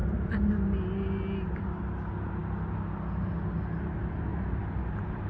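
Steady low machine hum and rumble, with a faint short high tone about half a second in.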